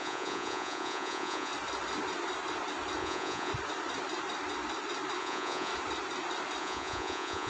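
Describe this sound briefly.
Steady, even background noise, a constant hiss with no distinct events and no change in level.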